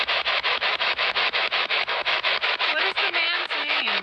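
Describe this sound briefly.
Handheld spirit box, a radio scanner, sweeping rapidly through radio stations.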